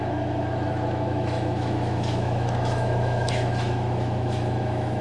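Ventilation fan humming steadily with a mix of fixed tones, cut short by a click near the end, after which the hum dies away.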